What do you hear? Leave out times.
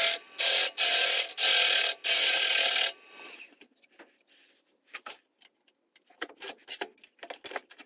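Turning gouge cutting a spinning eucalyptus burl bowl blank on a wood lathe.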